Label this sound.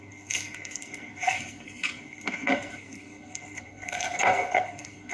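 knife cutting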